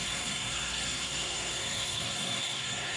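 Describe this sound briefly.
Table saw cutting a wooden board, the blade sounding as a steady whine over noise.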